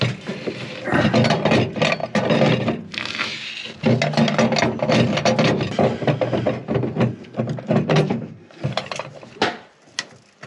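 Hands handling and fitting the plastic cover of an immersion heater over its element head and thermostat: a dense run of clicks, knocks and scraping. It thins out in the last two seconds.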